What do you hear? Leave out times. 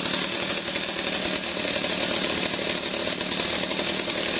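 Stihl S10 two-stroke chainsaw running at high revs after a carburetor diaphragm replacement.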